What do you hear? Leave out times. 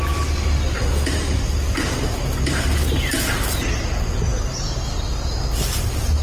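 Outdoor tree-canopy ambience with a steady low rumble, scattered clicks and rustles, and a few short high calls that glide downward.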